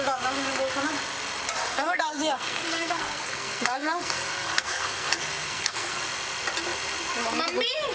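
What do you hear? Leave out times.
A voice in short separate phrases or calls, some with wavering pitch, over a steady low hum.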